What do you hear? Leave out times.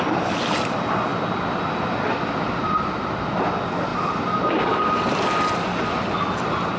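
Waterfront ambience.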